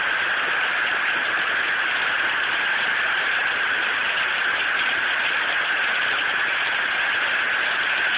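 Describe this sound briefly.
Heavy rain pouring down in a steady, loud hiss.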